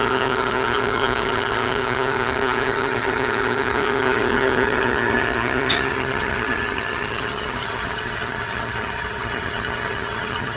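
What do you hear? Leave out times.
Brewing pump running steadily with a constant hum and the rush of liquid, circulating wort through the hoses to whirlpool and cool it in the kettle.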